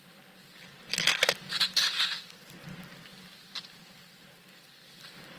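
Snowboard sliding through powder snow with a steady hiss, and a louder crunching scrape of snow lasting about a second, starting a little over half a second in.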